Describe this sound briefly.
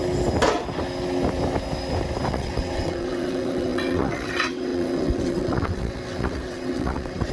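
A motor or engine runs with a steady drone. A few sharp knocks of metal tools on steel sound over it.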